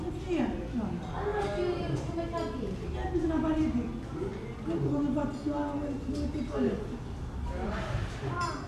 Ambient recording at this location using a Zoom h5 and a matched pair of Clippy EM272 high sensitivity omni-directional low noise microphone's. Audio contains chatter from the surrounding neighbours in these narrow lanes where they shout across to each other.
Sicilia, Italia, 16 January